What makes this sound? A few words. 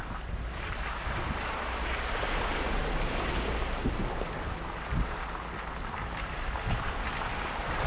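wind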